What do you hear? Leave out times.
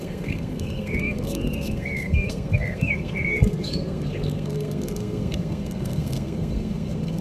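Kittens meowing.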